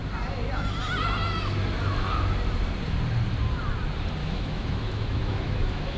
in the Park, Traffic sound, sound of birds, Child
Datong District, Taipei City, Taiwan, 10 April 2017